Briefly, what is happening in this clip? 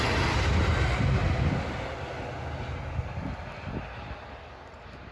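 Class 37 and Class 68 diesel locomotives running light together, passing by.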